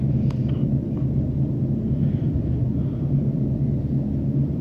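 A steady low kitchen hum, with a few light taps of a steel ladle against an aluminium kadai in the first second and a faint sizzle of onions frying in ghee.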